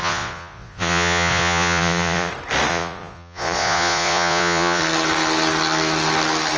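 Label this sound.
power drill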